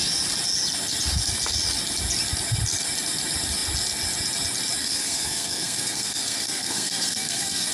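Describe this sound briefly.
A flock of swiftlets chirping around their nesting house: a dense, continuous twittering of many high, short chirps.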